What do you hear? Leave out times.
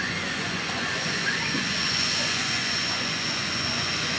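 Pilatus PC-6 Porter's engine and propeller running as the aircraft taxis, a steady drone with a high whine that rises slightly.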